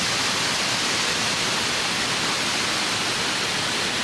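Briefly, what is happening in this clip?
Waterfall pouring over rock ledges into a pool.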